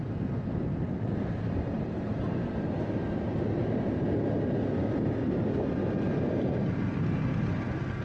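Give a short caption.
A Vespa scooter's engine running while it is ridden, under steady wind rush on the microphone.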